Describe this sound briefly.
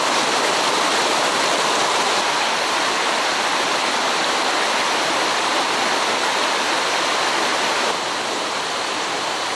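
A shallow, rocky mountain stream rushing steadily over stones.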